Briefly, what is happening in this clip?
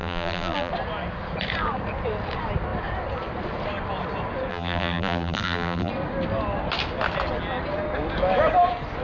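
Softball field sounds: players' voices and shouts carrying across the field, over a steady noise bed, with a dozen or so sharp knocks and claps scattered through it, such as a bat striking the ball or a ball landing in a glove.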